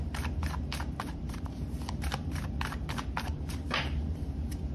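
A deck of tarot cards being shuffled by hand: a rapid, irregular run of soft card clicks and slaps, with one louder snap about two-thirds of the way through, over a steady low hum.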